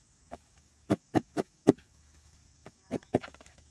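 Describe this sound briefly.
Grass clumps being planted into soil by hand: a run of irregular sharp taps and knocks, some in quick clusters, as the earth is pressed and patted down.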